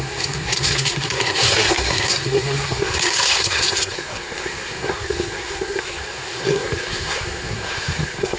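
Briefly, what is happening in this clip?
Via ferrata gear clinking: metal carabiners and lanyard tapping and sliding along the steel safety cable in scattered sharp clicks, with scraping and crunching of boots on loose limestone rock.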